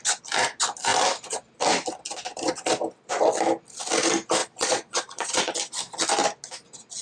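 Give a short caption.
Scissors cutting through cardboard.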